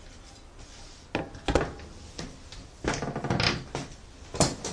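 Handling noise from a Broan 655 bathroom ceiling heater-fan unit being worked on in its ceiling housing: a couple of separate knocks about one and a half seconds in, a busier clatter around three seconds in, and two sharp knocks near the end.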